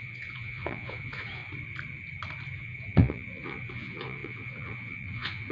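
Metal spoon scraping and tapping on a paper food wrapper while eating, small clicks about every half second, with one louder thump about two and a half seconds in. A steady high-pitched whine sounds underneath.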